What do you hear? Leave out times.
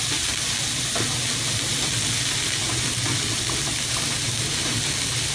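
Steady sizzling hiss of food cooking on the stovetop, with a low steady hum underneath and a few faint ticks.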